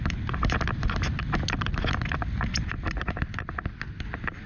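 Mountain bike rattling down a rocky dirt trail: dense, irregular clatter of tyres on loose stones and gravel and of the bike's chain and frame jolting, over a steady low wind rumble on the camera mic.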